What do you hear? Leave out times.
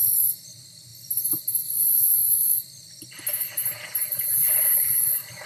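Layered ambient sound loops from a relaxation app.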